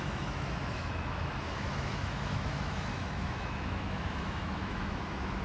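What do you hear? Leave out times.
Embraer Legacy 600 business jet's two Rolls-Royce AE 3007 turbofan engines running at taxi power as the aircraft taxis after landing: a steady, even noise with a constant low hum.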